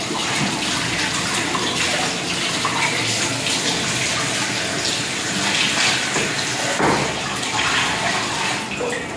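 Tap water running into a ceramic pedestal washbasin while hands are washed under it, with two short knocks about five and a half and six and a half seconds in.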